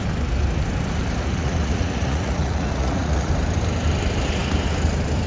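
Steady city-street noise: a continuous low rumble of avenue traffic with no distinct events.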